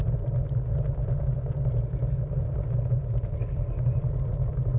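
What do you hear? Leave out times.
Onewheel electric board's tyre rolling over wooden pier planks, picked up by a camera mounted on the board: a steady low rumble.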